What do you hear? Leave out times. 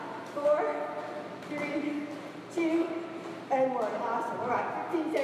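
Speech: a person talking, with the short, broken phrases of a voice.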